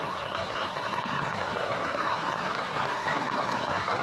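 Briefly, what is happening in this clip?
Shallow water running in a sheet over paving, a steady rushing hiss.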